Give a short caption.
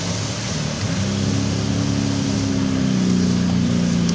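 Pickup truck engine revving hard as the truck churns through deep mud, its pitch climbing and dropping several times over a steady rush of noise.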